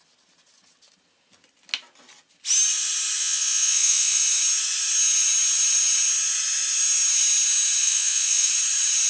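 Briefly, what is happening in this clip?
Soft paintbrush strokes over a cardboard panel with a few sharp taps.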